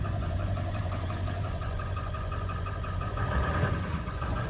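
Old truck's engine idling steadily, heard from inside the cab. A fast, even ticking rides over the low hum.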